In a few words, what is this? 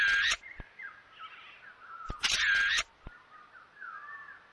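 bird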